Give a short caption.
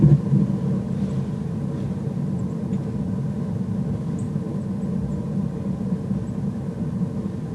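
A steady low mechanical rumble, like a distant engine, runs throughout with a faint even hum.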